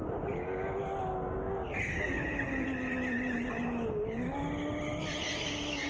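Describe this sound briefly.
Biz electric go-kart's motor whining, its pitch rising and falling with speed through the corners.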